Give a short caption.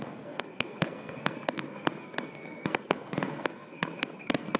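Fireworks finale: a dense, continuous barrage of bangs and crackles.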